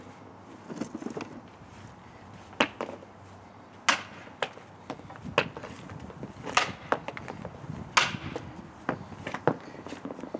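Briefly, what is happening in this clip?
Hockey stick shooting pucks off an asphalt driveway.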